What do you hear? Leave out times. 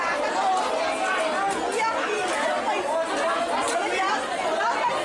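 Many people talking at once: a steady babble of spectators' chatter, with no single voice standing out.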